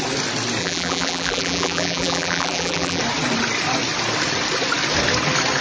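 Steady rush of running water, with faint murmur of people's voices underneath.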